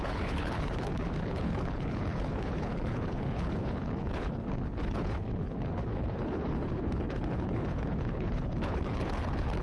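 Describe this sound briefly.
Hero Honda CBZ 150cc motorcycle riding at steady speed, heard mostly as loud, steady wind rushing over the helmet-mounted microphone.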